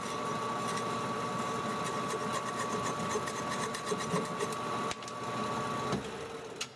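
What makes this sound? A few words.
lathe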